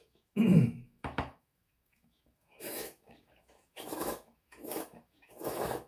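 A person slurping Korean ramyeon noodles from a bowl: four loud slurps in the second half. Before them, about half a second in, comes a short throat-clearing sound.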